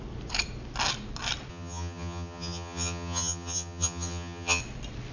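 A spoon scraping dried chili and spices off a small plate into a bowl of shredded cassava: a few faint, short scrapes, then one sharp clink of the spoon on the plate near the end.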